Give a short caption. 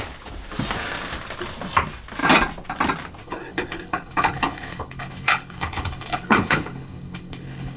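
Kitchen clatter: pots, pans and cutlery clinking and scraping during cooking, with scattered knocks.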